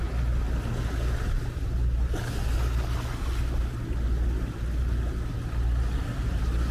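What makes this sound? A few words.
wind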